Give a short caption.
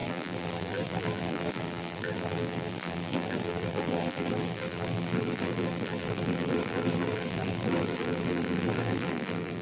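LH ZSY1 fully automatic bottle and tube screen printing machine running through its print cycles, with a steady hiss and rapid, irregular clicking and clattering from its moving parts.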